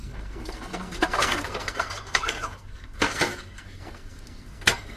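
Dishes and utensils being handled: a few short clattering rattles and a single sharp click about five seconds in.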